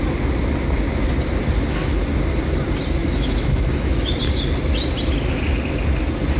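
Steady low outdoor rumble of background noise, with a few short high bird chirps about halfway through.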